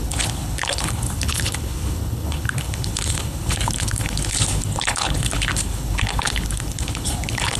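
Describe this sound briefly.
Lumps of dry yellow clay being crushed by hand in a basin of water: irregular crisp crackles and crunches as they crumble, with wet squishing and sloshing of the muddy slurry.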